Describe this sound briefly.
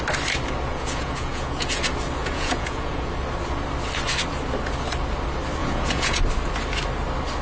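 A stack of Stampin' Up! Memories and More cardstock cards being flipped through one at a time: soft papery slides and light taps as each card is lifted and laid down, scattered irregularly, with a few sharper ones.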